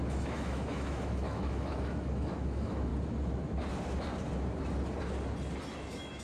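Freight train of autorack cars rolling past close by: a steady, loud rumble of steel wheels on rail with clickety-clack over the rail joints. The rumble drops away near the end.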